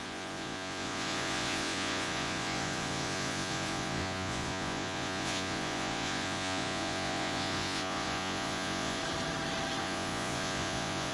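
Rock and gravel aggregate pouring down the batch plant's chute into a concrete mixer truck's turning drum, a steady rushing noise that builds up about half a second in, over the steady hum of the truck's engine and the plant machinery.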